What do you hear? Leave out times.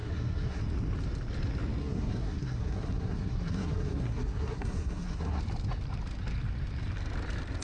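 Wind buffeting an action camera's microphone, mixed with the rumble of mountain bike tyres rolling fast over a dry dirt trail.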